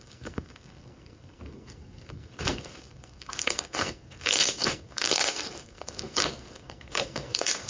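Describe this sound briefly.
Glossy slime squished, poked and stretched by hand, making a run of irregular wet clicks and pops, with two short quieter pauses.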